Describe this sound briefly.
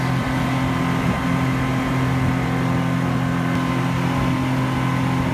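Motorboat engine running steadily at cruising speed: a constant low drone with a hiss of rushing water.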